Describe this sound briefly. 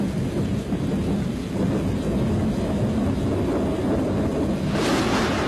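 Storm noise.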